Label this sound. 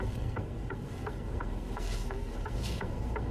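turn indicator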